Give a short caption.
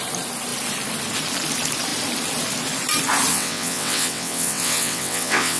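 Chicken keema with peas sizzling in a pan as a spatula stirs it through.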